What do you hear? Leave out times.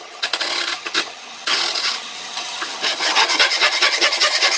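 Hand file rasping across a wooden block clamped in a vise: a few light knocks.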